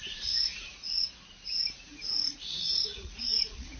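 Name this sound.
insect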